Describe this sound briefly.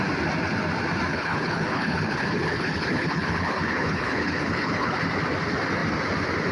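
Steady rush of water pouring over a low drop into a creek pool, churning white.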